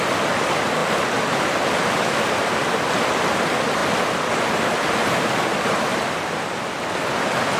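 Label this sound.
river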